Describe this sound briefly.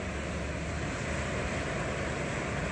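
Small sea waves washing onto a sandy beach in a steady, even rush, with a low rumble of wind on the microphone.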